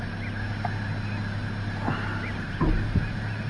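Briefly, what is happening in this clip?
A huge flock of ducks and other waterfowl calling at once in a dense, continuous chatter. A steady low hum lies underneath, and a few sharp knocks stand out in the first two thirds.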